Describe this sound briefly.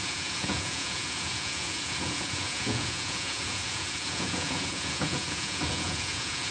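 Diced carrot, chayote, garlic and tomato sizzling steadily in hot oil in a skillet as they sauté and begin to brown, with a few faint knocks now and then.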